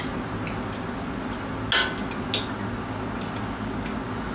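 Cutlery clicking against plates during a meal: a few light taps and one sharper clink about two seconds in, followed by a softer one.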